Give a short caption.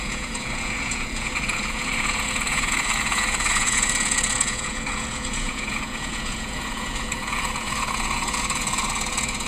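Tomy Plarail Emily battery-powered toy train running on plastic track.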